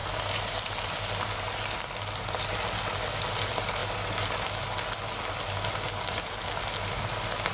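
Potato and sabudana snacks deep-frying in hot oil in a kadhai: a steady sizzle with many small crackles, over a steady low hum.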